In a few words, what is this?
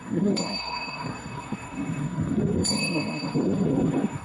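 fireworks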